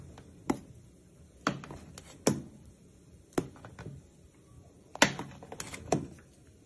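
A metal spoon knocking and clinking against the side of a metal cooking pot while stirring a thick stew: a string of sharp, irregular knocks, about nine in all.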